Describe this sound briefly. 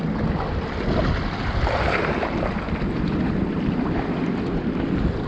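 Wind buffeting the microphone, with small waves washing and splashing over shallow rocks.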